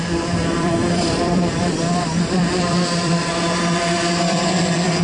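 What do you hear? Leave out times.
DJI Phantom 4 quadcopter's propellers and motors buzzing in flight, a steady hum with a slight waver in pitch.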